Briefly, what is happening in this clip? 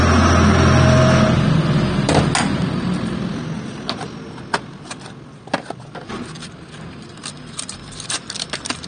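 Workshop handling sounds.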